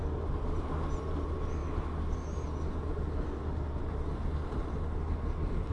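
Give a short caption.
1999 Suzuki Hayabusa's inline-four engine running at a steady cruise, heard through a helmet-mounted camera mic along with wind rush. The level stays even, with no clear revving or gear changes.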